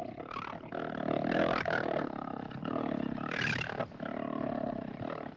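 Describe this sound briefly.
A big cat growling and snarling in a long, loud, uneven run of calls.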